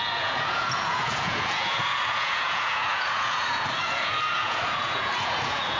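Busy indoor volleyball hall din: volleyballs being struck and bouncing, sneakers squeaking on the hardwood, and the steady hubbub of players and spectators echoing through the large hall.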